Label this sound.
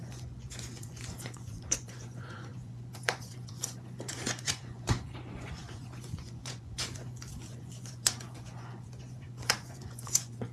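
card packs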